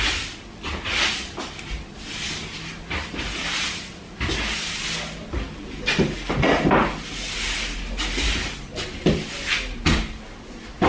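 Broom sweeping a tiled floor: short brushing swishes about once a second, with several sharp knocks around the middle and toward the end.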